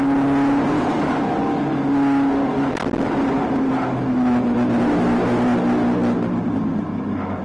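Citroën AX Sport's four-cylinder engine driven hard, heard from inside the cabin: its pitch climbs and drops back in steps as it goes up and down the gears, with a sharp click about three seconds in. It eases off briefly near the end.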